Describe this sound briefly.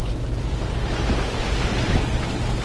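Sea surf washing over the boulders of a rock jetty.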